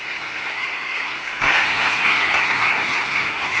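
Audience applauding, the clapping growing louder about one and a half seconds in.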